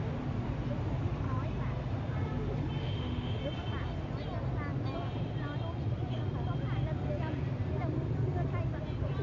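Busy city street ambience: a steady rumble of motorbike and car traffic, with voices of people around.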